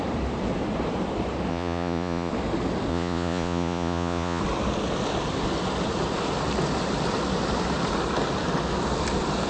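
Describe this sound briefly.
Rushing water of a small mountain creek, a steady even noise.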